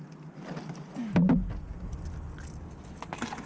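Car cabin on the move: a steady low engine and road hum, with a loud thump about one and a half seconds in, followed briefly by a low rumble, and light rattling clicks near the end.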